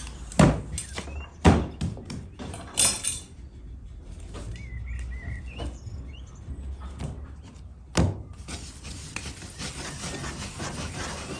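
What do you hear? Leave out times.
Dough scraper scraping soft bread dough from an enamel basin and chopping it on a wooden board, with several sharp knocks of the blade on the board and basin.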